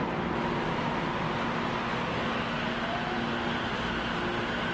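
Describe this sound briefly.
Electric commuter train running through the station.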